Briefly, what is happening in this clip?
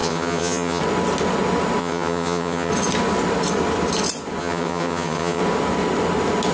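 Scissors snipping through a plush toy's fur: scattered short snips and clicks over a steady background hum.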